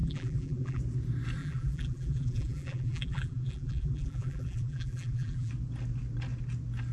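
A man chewing mouthfuls of orange chicken and noodles, with soft wet chewing sounds and small clicks, over a steady low hum inside a parked car.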